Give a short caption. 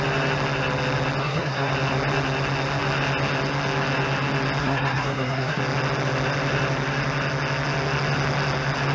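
Motors and propellers of a Yuneec Typhoon G hexacopter drone running in flight, heard close up as a steady, loud multi-pitched hum.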